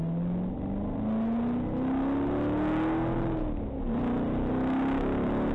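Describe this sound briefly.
Chevrolet Corvette C7 Stingray's 6.2-litre V8, heard from inside the cabin, accelerating hard.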